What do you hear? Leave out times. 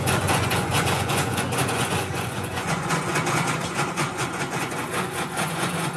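Workshop machinery running, a dense mechanical noise with rapid rattling and a low hum.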